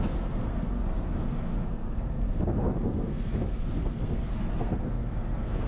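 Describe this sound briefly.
Vehicle driving along a firm dirt road, heard from inside the cabin: a steady drone of engine and tyre rumble.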